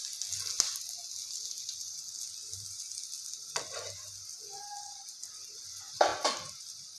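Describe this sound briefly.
A palak paratha frying in a pan with a steady sizzle. Now and then there are short scrapes and knocks against the pan as it is pressed and turned over.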